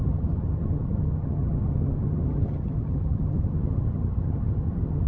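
Steady engine and road-noise rumble inside the cab of a Ford Super Duty pickup driving at highway speed.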